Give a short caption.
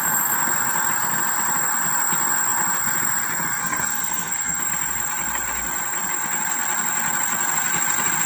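3D-printed motor/generator running with a steady mechanical hum and a thin high whine.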